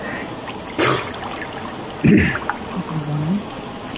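Water splashing as a person swims, in about three separate splashes roughly a second and a half apart.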